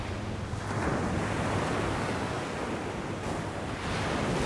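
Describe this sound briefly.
Small waves breaking and washing up a sandy beach.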